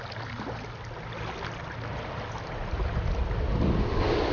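Steady outdoor noise of shallow creek water and wind on the microphone, with a low rumble building about three seconds in.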